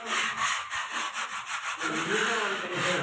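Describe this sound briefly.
Hand tool scrubbing back and forth on a rough cement wall in fast, rapid strokes.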